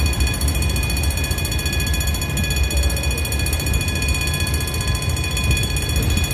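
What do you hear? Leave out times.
OSPA Saxby-type level-crossing warning bells ringing continuously with a rapid, trilling strike, while the crossing is active. A low rumble of road traffic lies underneath.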